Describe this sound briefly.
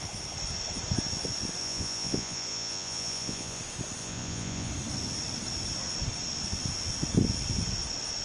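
Gusty wind buffeting the microphone over a steady hiss and a constant high-pitched whine.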